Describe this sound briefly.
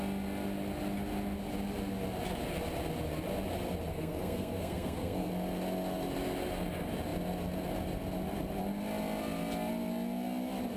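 Race car engine heard from inside the cockpit, running hard at racing speed, its pitch climbing and falling with gear changes and braking.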